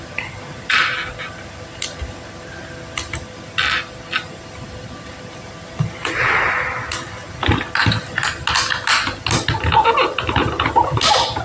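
Plastic Lego Technic pieces being handled and snapped together: scattered sharp clicks and taps, few at first and coming thicker in the second half.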